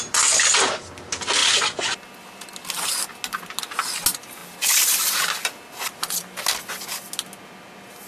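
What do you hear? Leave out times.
Scribe and marker scratching layout lines onto galvanized sheet metal along a straightedge, in short scraping strokes with pauses between them. The footage is sped up, so the strokes come quick and high.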